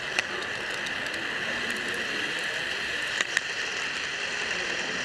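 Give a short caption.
An N-scale model train running along its track, heard from a camera riding on board: a steady hiss of wheels and motor.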